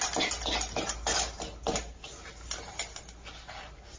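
A fork's tines clicking and scraping against a stainless steel mixing bowl as egg is cut into a dry flour-and-sugar crumble. The light clicks come quick and irregular at first, then thin out through the second half.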